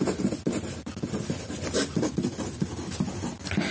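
Pen writing on ruled notebook paper: a faint, irregular run of short scratches as words are written out.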